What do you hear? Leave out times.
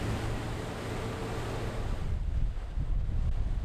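Triple Mercury 400 outboard engines of a Fountain center console running at speed with a steady low drone, under the hiss of rushing water and spray.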